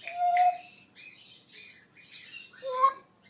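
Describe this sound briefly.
African grey parrot whistling and calling: a busy string of short whistles sliding up and down in pitch.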